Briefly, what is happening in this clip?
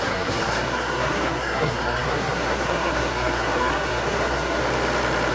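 Engine of an Al-Jon Model 400 car logger/baler running steadily at a constant speed, a loud unbroken drone.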